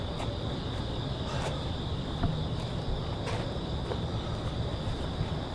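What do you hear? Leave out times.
Crickets chirring steadily, with a few scattered light clicks.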